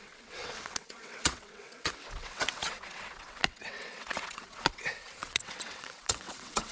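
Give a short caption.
Ice axe picks and crampon front points striking and biting into the hard ice of a frozen waterfall.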